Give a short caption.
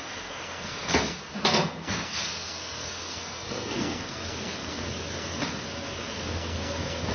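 Automatic packaging machine running.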